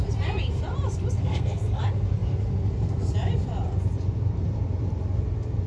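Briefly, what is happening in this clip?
Steady low rumble of a diesel-locomotive-hauled passenger train running along the line, heard from inside the coach.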